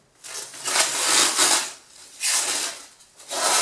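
Thin plastic packaging bag rustling and crinkling as it is handled and pulled off a boat hull, in three bursts, the first and longest lasting about a second and a half.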